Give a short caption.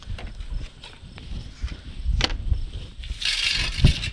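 Handling noises as a Pelican-case darkbox is lifted off its folding stand.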